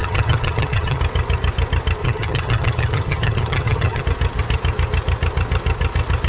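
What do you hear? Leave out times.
A 1940 John Deere BR's two-cylinder all-fuel engine running steadily under load while pulling a two-furrow trailed plough. It gives an even, rapid beat of exhaust pulses that does not change.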